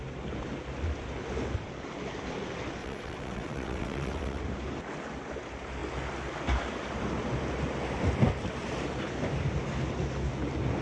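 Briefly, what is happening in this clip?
Wind buffeting the microphone over the sound of the sea, with the steady low drone of a fishing boat's engine running underneath. A few short clicks stand out.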